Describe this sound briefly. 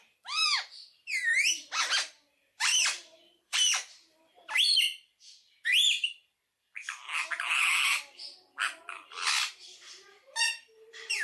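Indian ringneck parakeet calling: a rapid run of short chirps and whistles that bend up and down in pitch.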